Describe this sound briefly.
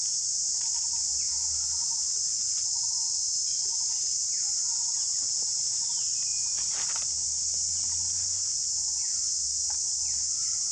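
Loud, steady, high-pitched buzzing of an insect chorus, with a lower note pulsing evenly beneath it and scattered short falling chirps.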